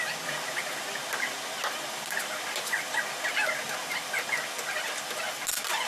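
Wood chisel paring a small notch in a thin wood strip by hand: scattered sharp clicks as the edge bites and chips away wood, with a quick cluster of louder clicks near the end.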